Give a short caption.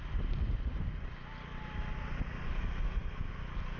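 Engine of a vehicle running steadily on the move, mixed with heavy wind rumble on the microphone.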